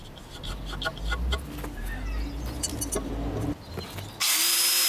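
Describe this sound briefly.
Angle grinder with a cutting disc slicing a channel into the steel wall of a gas-bottle forge.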